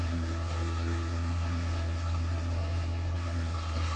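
Tractor and single-row forage chopper running steadily while chopping maize and blowing it into a trailer: a loud, even engine drone with a few held machine tones above it.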